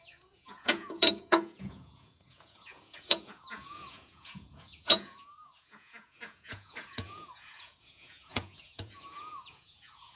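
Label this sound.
tractor gears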